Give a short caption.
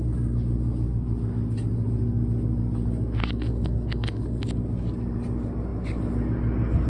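Steady low engine drone of a boat on the river.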